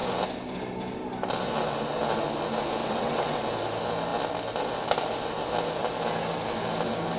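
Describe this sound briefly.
MIG welding arc running as steel reinforcement plates are welded onto a BMW E36's underbody.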